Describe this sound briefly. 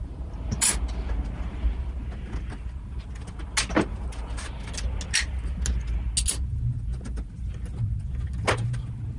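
Bar clamps being set and tightened on the edge of a melamine panel: six or so sharp separate clicks and knocks.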